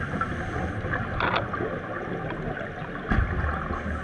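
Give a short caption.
Muffled underwater sound of scuba divers breathing through regulators, with irregular louder bursts of exhaled bubbles gurgling up.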